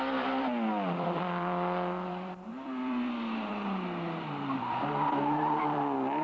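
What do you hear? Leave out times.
Rally car engine revving hard, its pitch dropping and climbing again several times as it changes gear and comes off and back on the throttle for corners.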